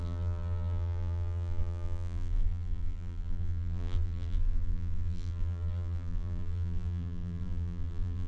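Toyota Hilux pickup driving along a dirt track, heard from inside the cabin: a steady low engine and road rumble, with a couple of faint clicks about halfway through.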